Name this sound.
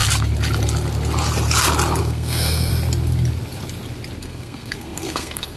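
dog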